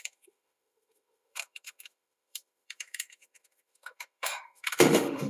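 Scattered small metallic clicks and clinks of a screwdriver and screws as the screws holding an air-conditioner run capacitor in its control box are taken out, with a louder stretch of noise near the end.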